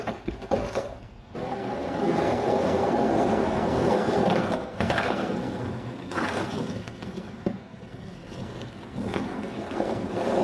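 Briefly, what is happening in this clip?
Skateboard with small wheels rolling over rough asphalt, a steady grinding rumble.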